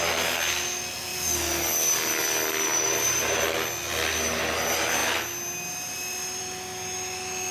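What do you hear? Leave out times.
Gaui Hurricane 550 electric RC helicopter spooling up from rest.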